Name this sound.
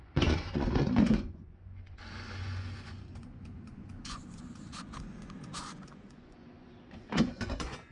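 oil spray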